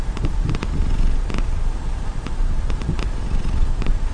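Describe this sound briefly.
Domestic tabby cat purring, a steady low rumble.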